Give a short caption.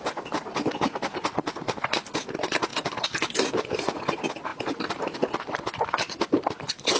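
Close-miked wet chewing and lip smacking of a mouthful of braised sheep's head meat, with sticky sounds of sauce-coated fingers pulling the meat apart.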